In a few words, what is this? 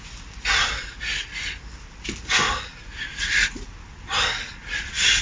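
breathing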